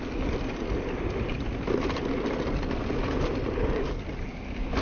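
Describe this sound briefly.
Wind rushing over an action camera's microphone as a mountain bike rolls fast down a dirt trail, mixed with the rolling noise and occasional knocks of knobby tyres on hard-packed dirt.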